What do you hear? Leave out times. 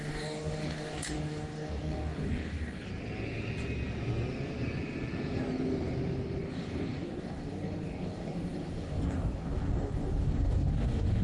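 The engine of a passing vehicle drones.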